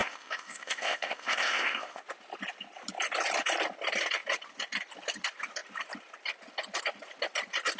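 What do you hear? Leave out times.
Wire shopping cart rattling and clattering as it is pushed over a tile floor, its wheels and basket giving off a dense, uneven run of clicks, with the boxed goods inside jostling.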